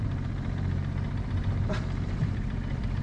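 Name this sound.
boat engine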